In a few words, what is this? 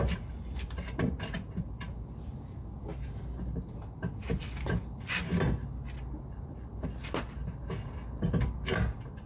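outboard gearcase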